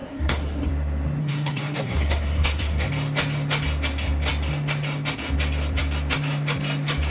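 Metal hand-crank flour sifter being turned over a bowl, its crank and agitator wires giving a fast, even rattling click, about five a second, as flour is sifted through the mesh. The clicking starts about one and a half seconds in.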